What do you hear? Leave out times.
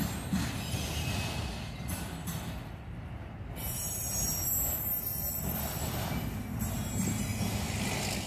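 Freight train of multilevel autorack cars rolling past, a steady low rumble of wheels on rail. High-pitched wheel squeal comes and goes several times over it.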